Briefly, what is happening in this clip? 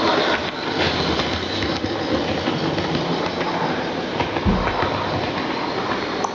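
Model railway locomotive running along the track and passing close by.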